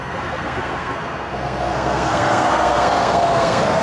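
Motorway traffic passing at speed: tyre and engine noise of a passing vehicle swelling steadily and loudest near the end, with a faint tone that sinks slightly as it goes by.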